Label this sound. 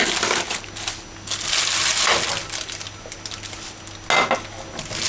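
plastic bag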